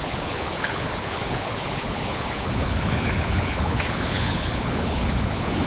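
Night-time audio-recorder recording made inside a tent, played back: a steady hiss with two faint sharp knocks, about a second in and about four seconds in, and a low rumble in the middle. The recordist hears what sounded like wood knocks and things moving around outside the tent.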